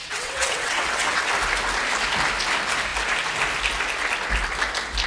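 Audience applauding steadily for about five and a half seconds, dying away near the end.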